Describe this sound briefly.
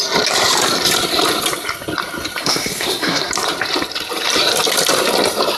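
Electric 1/10-scale RC crawler and basher trucks driving over stones, gravel and dry twigs.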